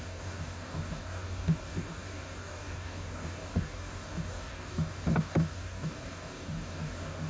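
Computer mouse clicks over a steady low hum: single clicks about one and a half and three and a half seconds in, then two louder clicks in quick succession a little past halfway.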